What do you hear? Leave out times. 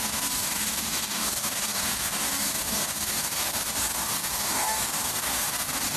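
Carpet extraction cleaner working wet carpet: the steady rushing hiss of its vacuum suction pulling water back up through the wand and hose.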